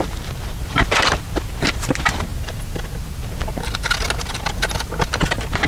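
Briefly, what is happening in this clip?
Irregular small clicks and taps of hand tools, pliers and a soldering iron, working on a metal amplifier chassis during a capacitor replacement.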